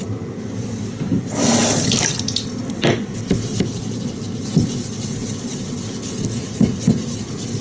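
A Botan nagura block scrubbed back and forth on the wet face of a natural Kyoto awase toishi water stone, a steady gritty rubbing. There is a brief rush of water about one and a half seconds in, and several sharp clicks later on.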